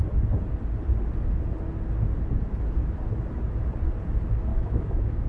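Steady low rumble of a car driving at a constant pace: road and running noise with a faint hum that comes and goes.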